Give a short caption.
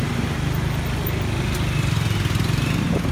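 Motorcycle taxi ride heard from the pillion seat: the motorbike's engine running through slow city traffic, a steady low rumble mixed with road and traffic noise.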